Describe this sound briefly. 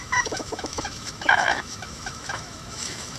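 Bantam chickens calling and clucking.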